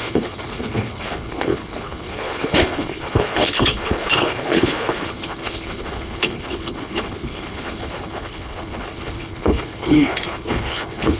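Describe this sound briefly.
Irregular metallic clicks and knocks of a socket wrench and spanner against the rear brake caliper while a tight caliper bolt is worked loose.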